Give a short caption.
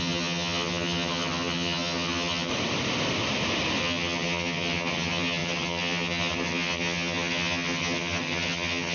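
Whitewater rapids of a fast mountain river rushing over and around boulders: a loud, steady rush of water.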